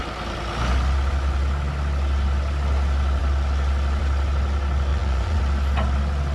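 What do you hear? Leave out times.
John Deere 7400 tractor's six-cylinder diesel engine running steadily while working the front loader hydraulics as the bucket lifts.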